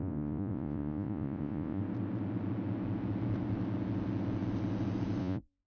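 A steady, low rumbling drone made of several held tones, growing brighter as it goes, that cuts off suddenly about five and a half seconds in.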